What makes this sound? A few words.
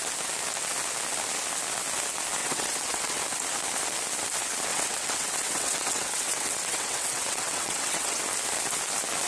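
rain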